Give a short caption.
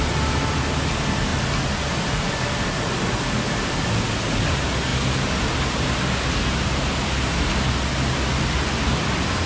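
Loud, steady rush of a tall waterfall plunging close by, a constant roar of falling water with a deep rumble underneath.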